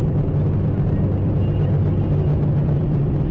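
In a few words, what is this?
car interior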